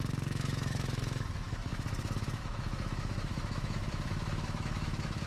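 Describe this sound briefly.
Small engine of a homemade motorbike running as the bike rides along, with a rapid, even firing throughout.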